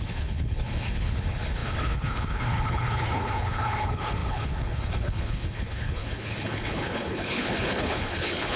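Coal train's hopper cars rolling past at speed: a heavy rumble with clickety-clack of wheels on rail joints. A steady, slightly falling high tone sounds over it for a few seconds in the first half, and the rumble eases in the second half.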